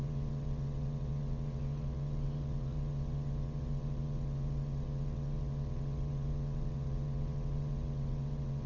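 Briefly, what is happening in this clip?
Steady electrical mains hum: a stack of even, unchanging tones with a low buzz beneath.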